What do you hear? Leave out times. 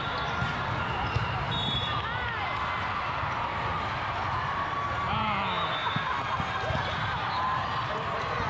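Sports-hall din of volleyball play in a large hall: many overlapping voices and calls from players and spectators, short high sneaker squeaks on the court, and the thuds of the ball being hit and bounced.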